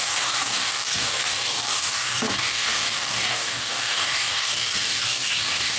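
Ground beef picadillo in tomato sauce sizzling gently in a nonstick frying pan while it is stirred with a silicone spatula, with a couple of soft knocks of the spatula against the pan.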